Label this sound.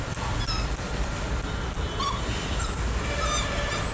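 bird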